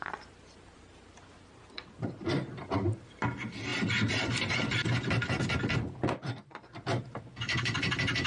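Hand block plane shaving the edge of a wooden strip held in a bench vise: after a quiet couple of seconds, a few short strokes, then a run of continuous rasping strokes, two sharp knocks, and more planing near the end.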